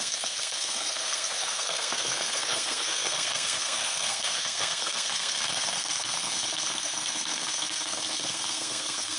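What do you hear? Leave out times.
Charcoal burning in molten potassium nitrate in a steel bowl, giving a steady sizzling hiss. After about half, it turns into a busier crackle with many sharp snaps.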